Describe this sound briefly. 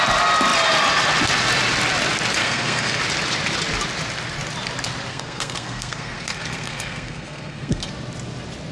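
Badminton rally in an arena: sharp clicks of rackets striking the shuttlecock scattered throughout.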